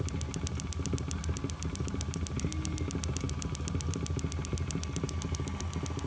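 Four spark plugs on a Rotax 912 ignition test jig firing, a rapid, even ticking of about eight sharp snaps a second. Under it runs the steady hum and whine of the VFD-driven three-phase electric motor that belt-drives the ignition.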